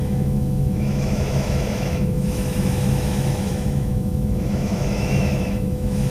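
A woman breathing slowly and evenly while holding a stretch, one breath roughly every two seconds, over a faint steady low hum.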